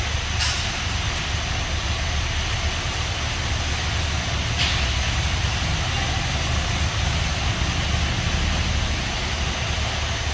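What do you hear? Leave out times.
Steady low rumble throughout.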